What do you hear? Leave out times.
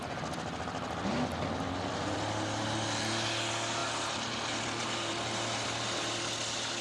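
Pulling tractor's engine running hard at full throttle under load, dragging a weight-transfer sled.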